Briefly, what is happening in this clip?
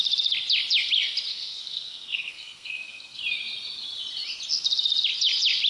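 A songbird singing.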